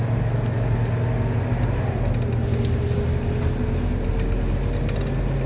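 Interior running sound of a Scania K230UB city bus with a ZF Ecomat 6HP504C automatic gearbox: a steady, loud diesel drone under a fainter gearbox whine. The whine drops in pitch about two seconds in, then climbs slowly as the bus keeps moving.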